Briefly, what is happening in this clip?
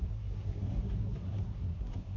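A car driving on a wet road, heard from inside the cabin: engine and tyres give a steady low rumble.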